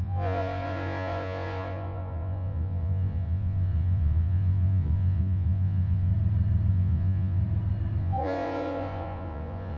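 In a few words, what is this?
freight train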